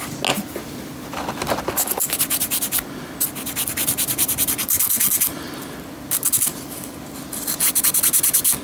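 Small wooden crankbait lure body being sanded by hand with a nail file: quick back-and-forth scraping strokes, about eight a second, in short runs with pauses between them.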